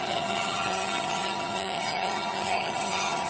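Jointer running steadily while a glued-up slab of pallet-wood strips is fed on edge across its cutterhead, edge-jointing it. A steady machine hum with an even hiss over it.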